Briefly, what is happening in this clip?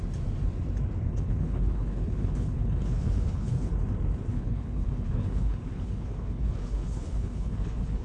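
A car's engine and tyres on wet tarmac, heard from inside the cabin: a steady low rumble, with a few faint knocks from the road.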